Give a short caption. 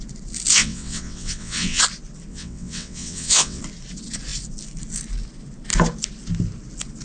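Electrical tape being pulled off the roll and wound around a wire splice.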